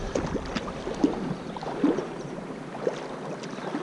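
Shallow river water running, with a few short splashes and ticks while a small hooked rainbow trout is played in close to the bank.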